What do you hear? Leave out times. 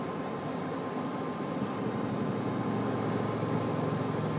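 Inside the cockpit of a Cessna Citation II, its twin Pratt & Whitney Canada JT15D turbofans run at takeoff power as the jet lifts off and climbs. The sound is a loud steady noise.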